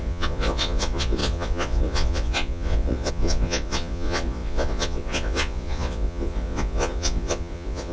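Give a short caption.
Close-miked chewing of a fried dough twist: an irregular run of crisp crunches and wet mouth clicks, a few of them sharper and louder than the rest.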